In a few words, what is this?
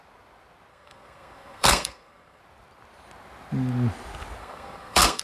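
airsoft pistol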